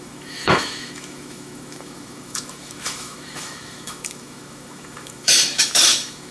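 Mealtime noises from a baby being spoon-fed in a high chair, over a steady low room hum: a sharp click about half a second in, then two short knocks close together a couple of seconds later.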